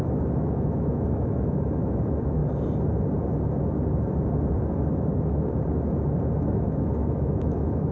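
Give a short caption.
Steady, loud drone of an airliner's engines and rushing air, heard inside the passenger cabin in flight.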